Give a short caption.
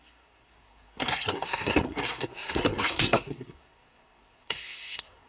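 Hands working on a scooter inner tube at a table.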